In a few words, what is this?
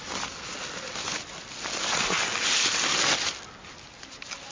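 plastic bag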